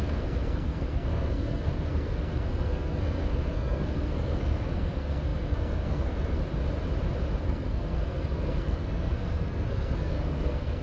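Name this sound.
car engine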